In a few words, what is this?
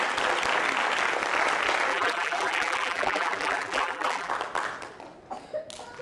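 audience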